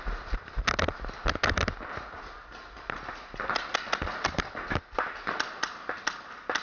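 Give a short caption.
Paintball markers firing.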